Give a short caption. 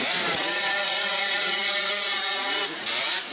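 A motocross bike's engine revs hard through a climb.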